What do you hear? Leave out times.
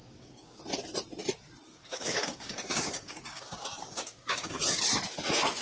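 Irregular rustling, crinkling and scraping of cardboard boxes and plastic wrap being handled as the parts of a pedestal shop fan are unpacked.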